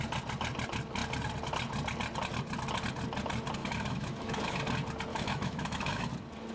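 The freshly rebuilt VM/BMW D190 marine diesel engine fires up and runs roughly, with an uneven clattering beat. Near the end it settles into a steadier, even hum. The owner puts the poor running down to a leaking shaft seal at the front of the injection pump.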